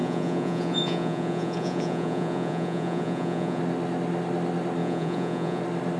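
Steady low mechanical hum of several pitches, with a faint light click about a second in.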